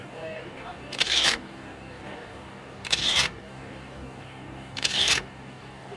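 A short, noisy burst repeats at an even pace about every two seconds, three times, each lasting under half a second, over a quiet steady background.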